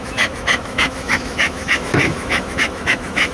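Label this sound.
bee smoker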